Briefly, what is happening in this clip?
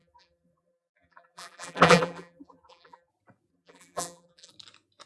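Kitchen handling sounds: scattered light clicks, taps and rustles of things being picked up and set down on a counter.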